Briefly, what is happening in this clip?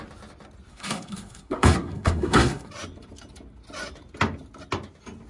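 Irregular knocks, clicks and rattles of hand tools on a gas boiler's sheet-metal cabinet, burner and controls.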